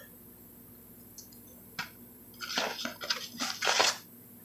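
Baseball cards in plastic holders being handled: a faint click about two seconds in, a stretch of light crinkly rustling, and a sharper click near the end.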